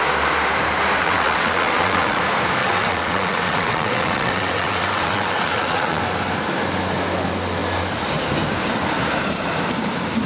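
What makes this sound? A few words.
train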